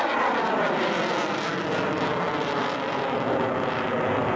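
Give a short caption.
RAF Eurofighter Typhoon's twin turbofan jet engines, loud and continuous as the jet flies its display overhead, with a sweeping, phasing tone that falls and rises again as it turns and climbs.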